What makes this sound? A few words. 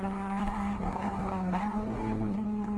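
car engine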